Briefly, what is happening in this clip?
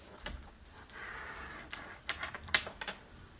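A large bead and cord being handled: a few sharp clicks and taps.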